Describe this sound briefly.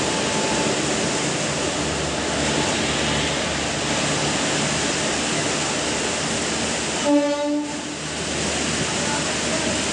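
Heavy rain falling steadily as an Indian Railways electric locomotive hauls a passenger train into the platform.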